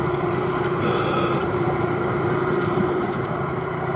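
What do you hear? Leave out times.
Scuba diver breathing through a regulator underwater: a few sharp hissing inhales and rumbling, bubbling exhales over a steady background hum.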